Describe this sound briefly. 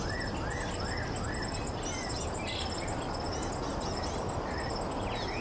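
Small birds chirping and trilling again and again over a steady rushing background noise.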